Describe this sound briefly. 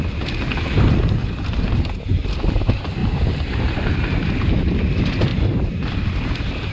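Wind rushing over the microphone as a mountain bike rides fast down a dirt flow trail, with tyre noise and frequent short knocks and rattles from the bike going over bumps.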